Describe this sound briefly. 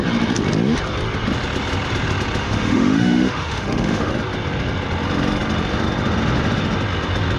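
Enduro dirt bike engine running hard and revving in repeated throttle bursts.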